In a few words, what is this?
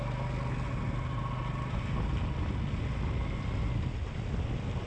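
motorbike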